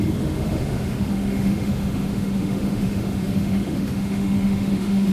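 Airliner cabin noise as the jet rolls along the runway after landing: a steady low rumble, with a steady low hum setting in about a second in.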